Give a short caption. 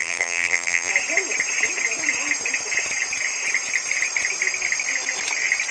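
Crickets chirping in a steady chorus: a fast pulsing trill with a steady high whine above it.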